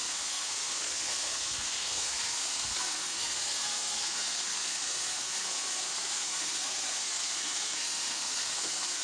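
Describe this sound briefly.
Waterfall pouring into a pool: a steady rushing hiss.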